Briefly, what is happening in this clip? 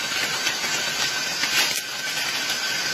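Long green leaves rustling and crackling as they are handled, split into strips by hand and woven into a mat: a dense run of small crackles and rustles.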